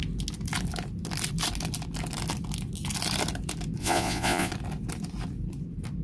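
Foil wrapper of a Topps Star Wars Chrome trading-card pack being torn open and crinkled by hand: a quick run of crackles and rips that stops about five and a half seconds in.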